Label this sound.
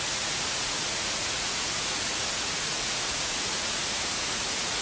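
static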